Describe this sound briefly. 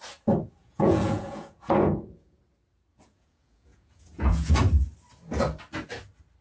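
Rough-sawn linden boards being handled and laid down one on another on a stack: a series of separate wooden knocks and thuds.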